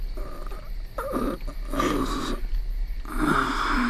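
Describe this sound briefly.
A man crying hard: short broken sobs.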